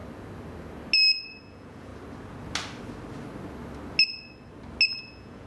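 Security alarm keypad beeping: one longer beep about half a second in, then three short beeps about a second apart near the end as keys are pressed to enter a code. A short click comes between them.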